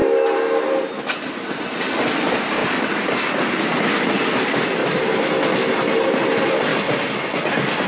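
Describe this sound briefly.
Steam excursion train passing.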